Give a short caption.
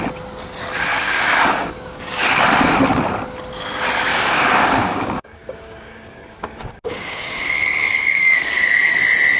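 Wood being worked on a spinning wood lathe: a scraping hiss of tool or abrasive on the turning blank, in many short stretches of uneven length.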